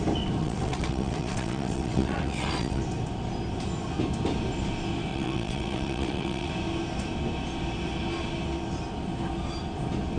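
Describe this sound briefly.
Inside a Taiwan Railways EMU600 electric multiple unit running along the line.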